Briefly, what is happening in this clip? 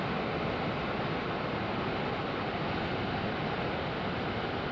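Heavy Pacific surf breaking over coastal rocks: an unbroken, steady wash of noise, muffled by tape over the microphone.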